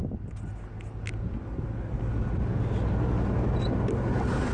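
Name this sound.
car engine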